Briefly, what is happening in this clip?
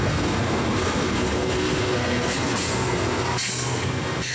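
Union Pacific double-stack intermodal container train rolling past at close range: a steady, loud rumble and rattle of the well cars' wheels on the rails, with some wheel squeal.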